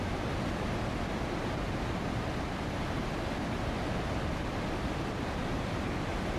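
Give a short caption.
Iguazu Falls: a large volume of river water rushing over the brink and falling, a loud, steady, unbroken roar of water.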